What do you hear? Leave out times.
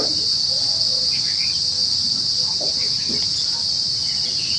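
A steady, high-pitched insect chorus, crickets by their sound, drones on without a break, with faint scattered chirps and a few light clicks beneath it.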